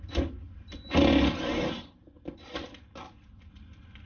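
Cordless impact driver zipping out a fuel-tank bolt: a short blip, then about a second of loud rapid hammering with a motor whine. A few light clicks and knocks follow as the bolt is handled.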